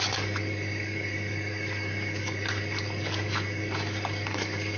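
Knife cutting a block of butter into cubes on its foil wrapper: a sharp click about a third of a second in, then scattered light clicks and foil crinkles, over a steady background hum.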